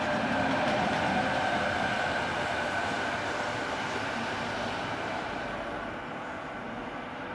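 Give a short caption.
Electric locomotive running light, passing at speed.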